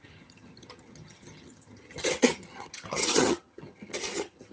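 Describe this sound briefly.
A man slurping hot-and-sour glass noodles (suanlafen) from a bowl in several short, noisy slurps, with quieter chewing and eating noises between.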